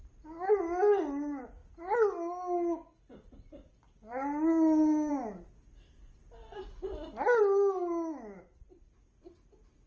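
Alaskan Malamute howling four times, each howl rising then falling in pitch, the third the longest, with short breaks between. These are attention-seeking howls at its owner.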